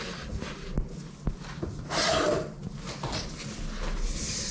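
Wooden bamboo cutting board handled on a kitchen countertop: two sharp knocks about half a second apart, then a short scraping rub of the board across the counter that ends in a louder knock. A faint rustle of gloved hands follows near the end.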